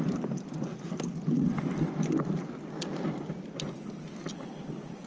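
A small largemouth bass being netted beside a small boat and lifted aboard in a landing net: water splashing, with several light knocks of the net and fish against the boat, over the lap of water on the hull.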